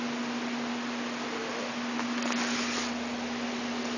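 Steady mechanical hum with a constant low tone over an even hiss, as from running ventilation or refrigeration machinery.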